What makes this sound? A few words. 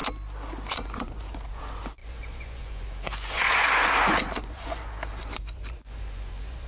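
rifle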